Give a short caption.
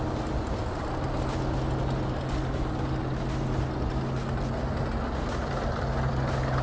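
Dronningborg D7000 Hydrostatic combine harvester running, a steady drone with a strong low hum.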